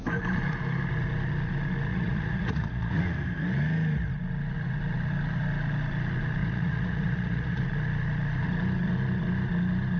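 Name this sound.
motorcycle engine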